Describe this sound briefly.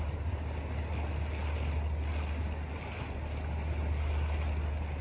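A steady low rumble under a wash of wind noise on the microphone and moving water.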